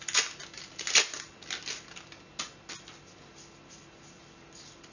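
Foil booster-pack wrapper crinkling and tearing in a quick series of sharp rustles, loudest about a second in, followed by fainter clicks of trading cards being handled.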